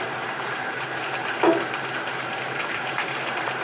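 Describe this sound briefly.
Shrimp sizzling steadily in a frying pan while a plastic slotted spatula stirs them.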